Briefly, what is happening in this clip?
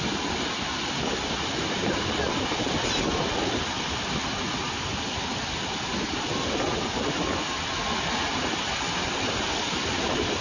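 Wind buffeting the microphone over the rumble of surf breaking on the beach, a rough, gusting noise.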